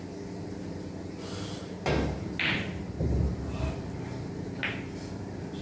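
Pool balls knocking on a billiard table: a sharp click about two and a half seconds in, low knocks just after it, and another click near five seconds, over a steady background hum.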